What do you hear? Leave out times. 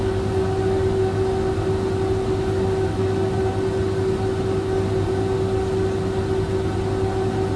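Steady electrical hum inside a standing tram, with a constant mid-pitched tone over a low drone and no clatter of wheels on rails.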